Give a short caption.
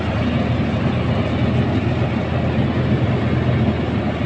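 Truck-mounted mobile rice mill running steadily under load, hulling and milling palay into rice.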